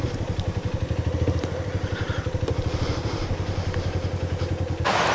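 Vehicle engine running at low speed, a steady low hum with a fast, even pulse. A rushing hiss joins it near the end.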